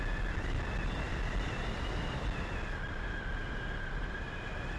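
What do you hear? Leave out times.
Easystar II RC plane's electric motor and propeller whining steadily over wind rush on its onboard camera.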